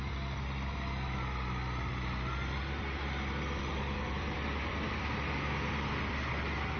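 Kubota M6040SU tractor's diesel engine running steadily under load as the tractor pushes through deep paddy mud, getting a little louder as it comes close.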